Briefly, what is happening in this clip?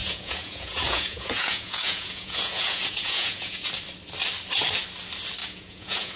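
Clear plastic wrap crinkling and tearing in irregular crackles as it is pulled off a cardboard bottle tube by hand.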